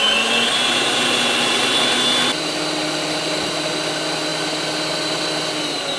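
Electric planetary stand mixer running, its whisk whipping egg whites to stiff peaks: a steady motor whine that is just spinning up at the start, turns abruptly quieter about two and a half seconds in, and winds down with falling pitch near the end as it is switched off.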